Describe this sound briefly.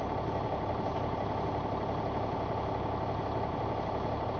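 Caterpillar C-9 ACERT diesel engine of a 2004 Neoplan AN459 articulated bus, heard from the rear seats close to the engine, running steadily as a low drone with no change in pitch.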